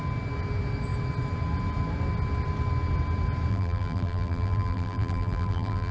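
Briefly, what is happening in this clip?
Airliner cabin noise while taxiing.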